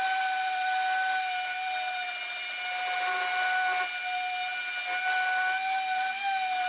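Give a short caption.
Random orbital sander running with a steady tone while sanding the willow blade of a cricket bat.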